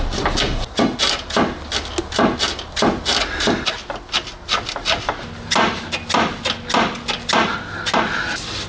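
Repeated short knocks, about two a second, as a gloved hand shakes the front steering and suspension parts of a Volkswagen Jetta (tie rod and lower control arm) back and forth to check them for play.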